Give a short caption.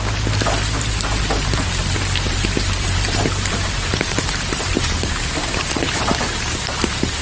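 Steady rain: an even hiss with many individual drops ticking.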